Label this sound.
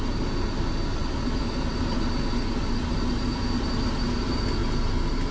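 truck engine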